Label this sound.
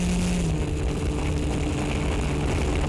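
drone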